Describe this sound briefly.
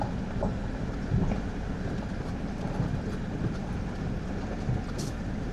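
Ram pickup driving over a rough dirt road, heard from inside the cab.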